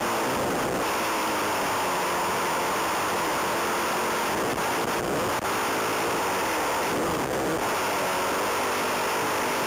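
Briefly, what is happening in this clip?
Suzuki motocross bike's engine, recorded loud on a helmet camera, its revs rising and falling over and over as it accelerates out of corners and backs off for jumps. Wind rush and occasional knocks from the rough track are mixed in with the engine.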